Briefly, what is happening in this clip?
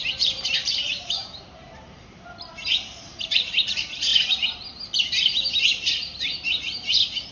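House sparrows chirping at their nest.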